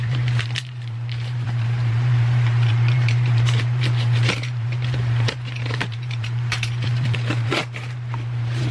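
Cardboard and packing tape being torn and cut off a heavily sealed parcel: a run of crackles, rips and crunches, over a loud steady low hum.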